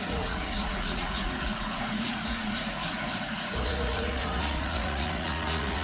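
A long kitchen knife scoring the skin of a kinmedai fillet on a wooden cutting board, making a quick run of light, scratchy strokes. These are shallow cuts in the skin, made to keep the fish from shrinking and to let the marinade soak in.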